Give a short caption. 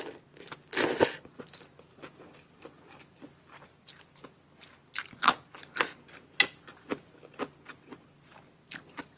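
Close-miked eating sounds: a person biting and chewing crunchy food in a string of quick, sharp crunches.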